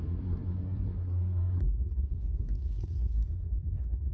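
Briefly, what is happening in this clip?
Low, steady engine and road drone heard from inside a moving car's cabin.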